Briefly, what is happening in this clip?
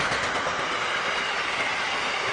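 Loaded container wagons of an intermodal freight train rolling past: a steady rush of steel wheels on rail with clicks over the rail joints and a thin wheel squeal at times.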